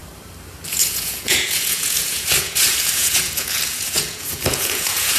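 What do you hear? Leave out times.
Slime loaded with foam beads being squeezed and kneaded by hand in a glass bowl.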